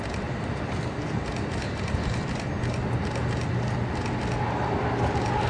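Steady outdoor background noise with a low hum and scattered faint clicks.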